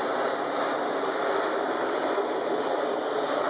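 Four-engine Airbus A380 airliner flying low overhead, its jet engines making a steady rushing noise at an even level.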